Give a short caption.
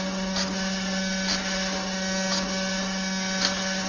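Fax-printer running while it prints.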